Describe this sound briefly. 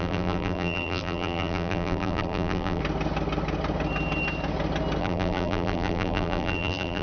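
1977 GMC dump truck engine running steadily at low speed with a fast, even firing pulse. A short, thin high squeal sounds now and then over it, a few times.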